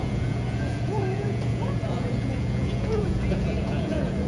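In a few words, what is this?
machine hum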